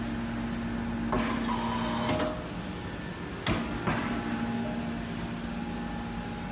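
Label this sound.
metal baler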